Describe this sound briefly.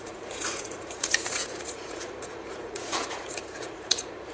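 Crunchy bites and chewing of a crisp thin-crust cheese pizza slice.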